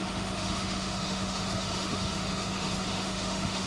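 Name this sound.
shovel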